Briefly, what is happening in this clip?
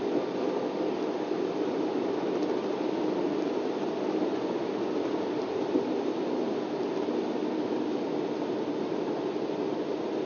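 Cabin noise of a shuttle bus driving on a wet road: a steady engine and tyre rumble.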